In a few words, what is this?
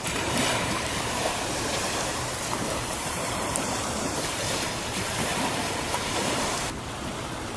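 train locomotive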